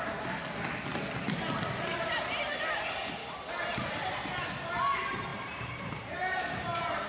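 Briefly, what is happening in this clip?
Basketballs bouncing on a hardwood gym floor amid steady chatter and calls of children and adults, echoing in the gym.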